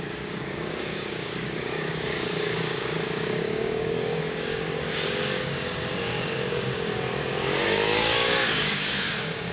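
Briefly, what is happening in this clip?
KTM Duke 390's single-cylinder engine revving up and falling back again and again as the bike is throttled on and off through tight turns, the pitch rising and dropping with each turn.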